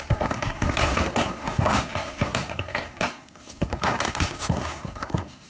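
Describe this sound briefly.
A toy's stiff clear plastic blister tray and cardboard packaging being handled and torn open by hand.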